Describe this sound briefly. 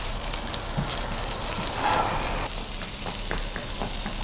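Meat sizzling steadily on a hot round grill grate over a fire, with scattered clicks of metal tongs against the grate.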